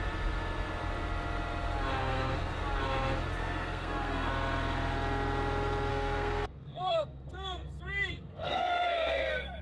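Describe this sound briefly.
Steady drone of a large military vehicle engine running.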